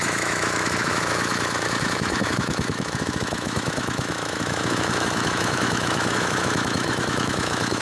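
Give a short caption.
Yanmar KT30 small two-stroke engine running steadily with a fast, even firing rattle.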